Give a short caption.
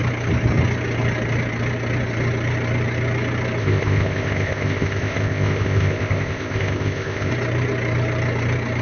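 Tractor's diesel engine running at a steady speed with an even, unchanging note.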